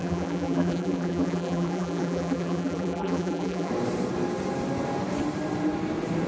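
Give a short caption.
Melbourne Metro electric suburban train pulling away from the platform.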